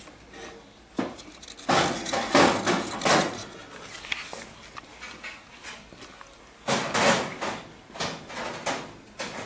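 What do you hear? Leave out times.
Sheet steel and locking-pliers clamps being handled on a workbench, scraping and clanking in three bursts as a patch panel is fitted to a motorcycle fender.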